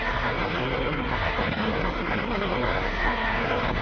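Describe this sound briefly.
A homemade car's rocket engine firing, giving a loud, steady rush of exhaust noise.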